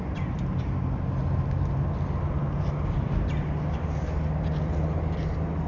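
An engine idling steadily, a low even hum, with a few faint clicks over it.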